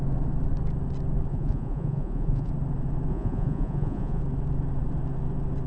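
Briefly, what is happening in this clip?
Helicopter engine and rotor noise heard from inside the cabin: a loud, steady drone as the helicopter climbs out after lift-off.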